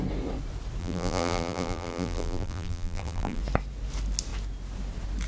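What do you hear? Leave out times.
Close-miked handling of food on a board.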